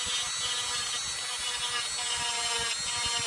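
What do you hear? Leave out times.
Handheld rotary tool with a small carving bit running at high speed, cutting into a white oak saxophone mouthpiece blank.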